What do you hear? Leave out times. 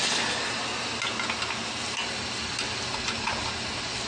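Steady hum of running hot-water heating equipment, with scattered clicks and knocks of handling.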